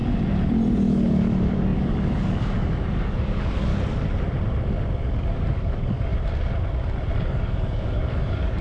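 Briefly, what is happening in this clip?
Steady rumble of a moving vehicle, heavy at the low end.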